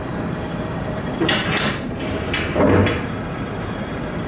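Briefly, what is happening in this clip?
A video's soundtrack played over the room's speakers.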